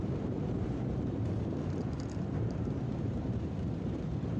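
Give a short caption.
Steady low noise inside a moving car's cabin in heavy rain, even and unbroken, with most of its weight in the low end.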